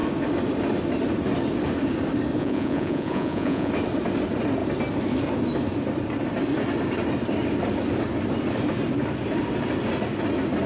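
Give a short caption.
Freight train's covered grain hoppers and tank cars rolling past: a steady rumble of steel wheels on rail, with clacking as the wheels cross the rail joints.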